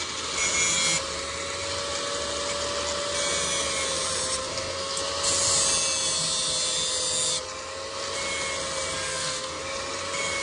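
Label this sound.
grinder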